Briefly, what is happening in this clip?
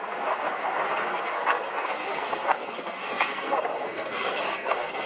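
Alpine coaster sled running fast down its tubular steel rails: a steady rush and rumble of the wheels mixed with wind on the microphone, with irregular sharp clacks along the track.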